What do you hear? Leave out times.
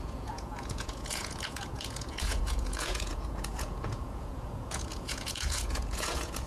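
Foil trading-card pack wrappers being torn open and crinkled by hand, in irregular bursts of short rips and crackling, with cards being handled between them.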